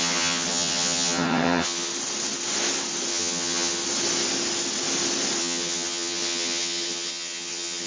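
Soda blaster nozzle spraying baking soda on compressed air against a wooden nightstand panel to strip its finish: a steady hiss that changes abruptly about two seconds in, with a faint steady hum under it after that.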